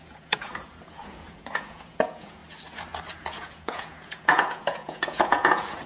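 Metal spoon clinking and scraping against a stainless steel bowl as a thick spice paste is mixed: a few separate clinks in the first half, then quicker scraping and clatter in the last two seconds.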